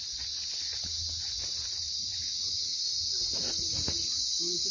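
A steady high-pitched hiss under a low rumble, with faint voices about three and a half seconds in and again near the end.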